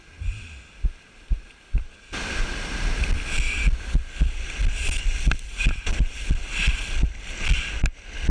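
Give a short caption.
A sit-on-top kayak going out through breaking surf and being paddled: water splashing and sloshing around the hull under a heavy low rumble.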